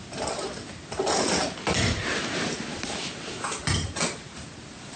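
Fingerboard rolling and clacking against homemade cardboard ramps: soft scraping, a sharp clack about two seconds in, and two more knocks near four seconds.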